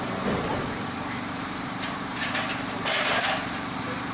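Steady low engine hum throughout, with a brief metallic clatter about three seconds in as an aluminium extension ladder is moved and set against the roof edge.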